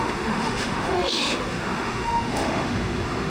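A black-and-white cat meowing faintly and briefly over low background noise.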